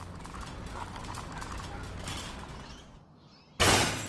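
Low, indistinct background noise, then a sudden loud crash near the end that dies away within half a second.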